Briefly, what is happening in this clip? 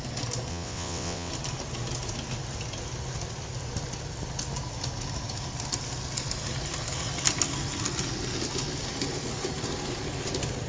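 Aristo-Craft G-scale 0-4-0T locomotive and coaches running on brass track: a steady low drone of the motor and wheels, with light irregular clicking of the wheels on the rails.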